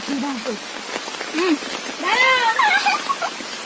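Heavy rain falling on flooded pond water, a steady hiss, with a few short high-pitched vocal calls over it, the loudest a little past the middle.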